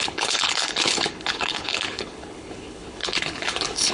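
Protein bar wrapper being opened by hand: a run of quick crinkles and rustles, a quieter pause of about a second past the middle, then more crinkling near the end.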